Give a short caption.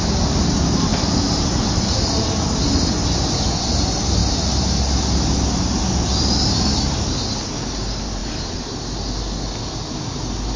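Steady outdoor ambience: a low rumble with a high hiss over it.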